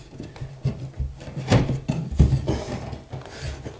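A drywall patch being pushed and wiggled into a hole in a drywall wall, its edges scraping and bumping against the cut edges of the opening in a string of short scrapes and light knocks.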